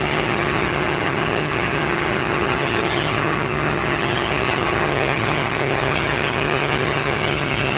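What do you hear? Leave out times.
Engine of a rotary snowplow (snow blower) running steadily at an even speed, a constant low hum with no revving.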